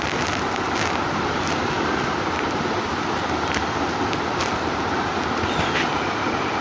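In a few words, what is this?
room noise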